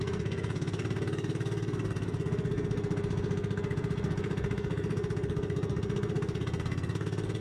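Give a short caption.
The small inboard engine of a motorized outrigger boat running steadily under way, loud and close, with a rapid, even beat and slight rises and falls in pitch.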